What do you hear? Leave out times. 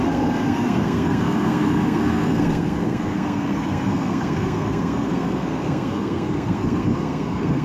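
A JCB single-drum road roller's diesel engine running, with its back-up alarm beeping rapidly.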